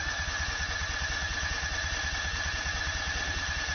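Electric starter of a propane-fuelled 15 kW Honda generator cranking the engine continuously: a whine that has just spun up and holds steady over an even mechanical throb. The engine is being cranked without the choke and is not catching.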